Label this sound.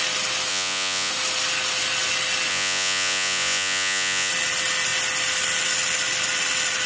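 angle grinder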